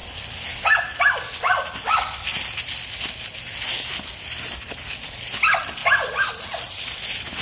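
American Pit Bull Terrier puppy barking in two quick runs of about four short, high, falling barks, one about a second in and another about six seconds in. Dry leaves rustle and crunch as it pushes a ball around.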